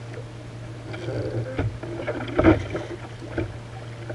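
Irregular knocks and clatters on a plastic kayak from rod-and-reel handling while an angler fights a hooked fish, with water slapping the hull. The loudest knock comes just under three seconds in, over a steady low hum.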